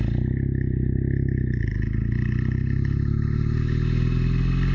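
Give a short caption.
Motorcycle engine idling quietly.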